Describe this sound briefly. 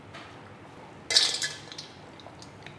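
A stainless steel bowl of ice water being handled.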